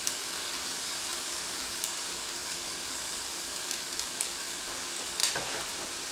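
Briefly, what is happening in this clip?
Shredded cabbage and brown rice sizzling in a frying pan.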